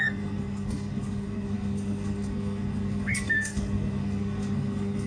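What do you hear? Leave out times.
Indian ringneck parakeet screeching in short, harsh bursts.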